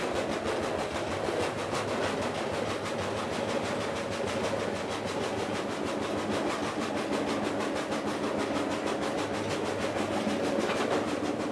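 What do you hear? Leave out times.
Freight car rolling at speed, heard from out on the car's end platform: steady running noise of steel wheels on rail with a faint steady hum.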